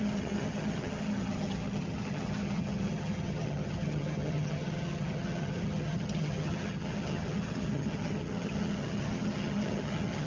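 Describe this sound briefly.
A vehicle's engine running steadily under way, a constant low hum with road noise, heard from the back of the vehicle.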